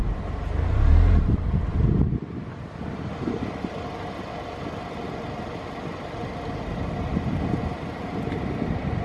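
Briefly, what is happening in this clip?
Inside a moving car: steady low rumble of engine and tyre road noise while driving.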